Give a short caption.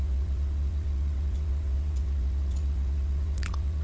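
Steady low electrical hum with a stack of evenly spaced overtones, with a few faint, scattered clicks.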